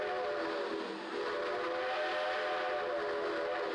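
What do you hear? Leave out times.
Steam locomotive's chime whistle blown in two long blasts.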